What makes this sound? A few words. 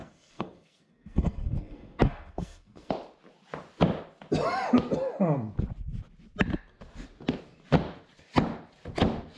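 laminate flooring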